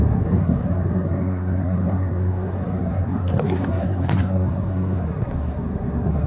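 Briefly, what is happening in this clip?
Van cabin noise: a steady low engine and road drone.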